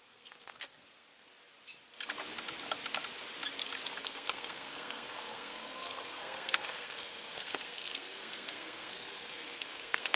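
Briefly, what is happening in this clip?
Hand tools and metal parts clicking and clinking as connections under the hood are refastened.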